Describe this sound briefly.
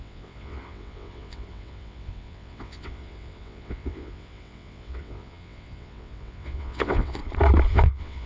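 Snowboard sliding and scraping over crusty snow, with low rumbling and short knocks through the camera's microphone.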